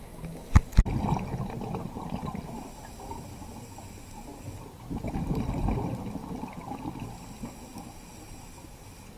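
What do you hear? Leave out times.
Diver's scuba regulator breathing underwater.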